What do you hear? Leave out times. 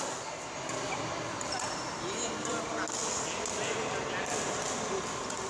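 Badminton play in a large sports hall: irregular sharp racket strikes on a shuttlecock and short squeaks of court shoes on the floor.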